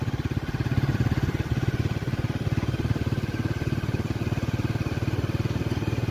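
A vehicle engine running steadily while driving at an even speed, heard from on board: a constant low engine note made of rapid firing pulses.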